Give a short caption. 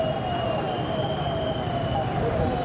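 Busy street ambience: vehicles running and several horns tooting, over indistinct chatter of a crowd. The sound breaks off briefly at a few edit cuts.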